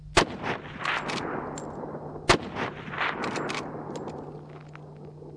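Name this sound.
rifle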